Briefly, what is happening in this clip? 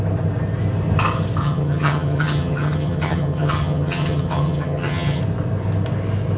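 Scattered light taps and knocks of a person moving about on a tiled floor, over a steady low hum.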